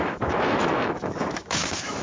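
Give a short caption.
M252 81mm mortar firing.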